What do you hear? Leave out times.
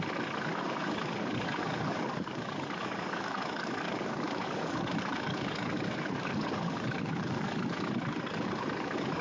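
Class 37 diesel locomotive's English Electric 12CSVT V12 engine running steadily, heard from a coach window of the train it is hauling, mixed with wheel-on-rail noise and rushing air.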